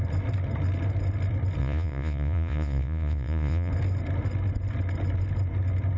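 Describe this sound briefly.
Steady, loud low rumble of a bicycle ride on a wet path, picked up through a seat-post-mounted GoPro Hero 2 in its sealed housing: road vibration carried up the mount, with wind and tyre noise over it.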